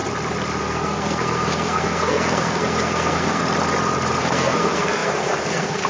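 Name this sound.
outboard motor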